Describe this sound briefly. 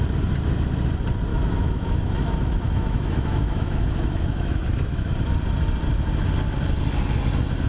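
Harley-Davidson XL883C Sportster's 883 cc air-cooled V-twin engine running on the move, over steady wind and road noise.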